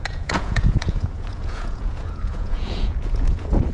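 Hoofbeats of horses moving on soft arena dirt: a run of short, uneven knocks over a low rumble on the microphone.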